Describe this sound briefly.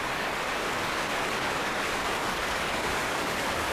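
Sea waves washing onto the shore: a steady rush of surf that swells and eases slowly.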